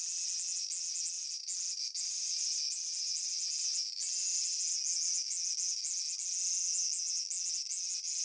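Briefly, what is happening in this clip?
A large brown cicada (aburazemi) held between the fingers, buzzing loudly.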